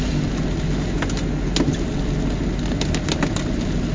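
Steady low drone of a car's engine and tyres on a wet road, heard from inside the cabin, with scattered light ticks of rain on the car.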